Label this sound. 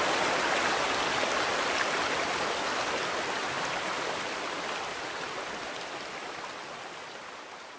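stream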